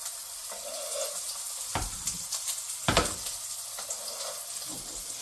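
Steak sizzling in butter in a tilted frying pan while being basted, a steady hiss, with two knocks of the basting spoon against the pan about two and three seconds in.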